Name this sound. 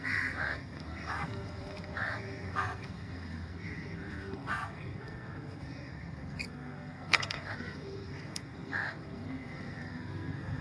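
wrench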